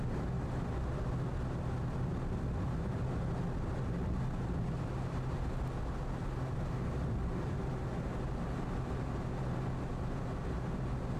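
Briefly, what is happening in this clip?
Steady engine and road noise of a moving car heard from inside, a constant low drone with no change in pace.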